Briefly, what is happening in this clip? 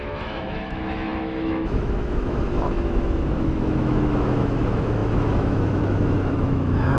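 Aprilia RSV4 V4 engine heard onboard at track speed, its pitch rising and falling with the throttle over a rush of wind.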